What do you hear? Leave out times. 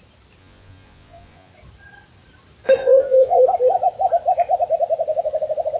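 White-eared brown dove calling.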